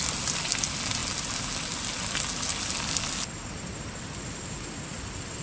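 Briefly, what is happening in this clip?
Vegetable curry sizzling and crackling in a pan on a camping stove: a dense hiss with fine crackles.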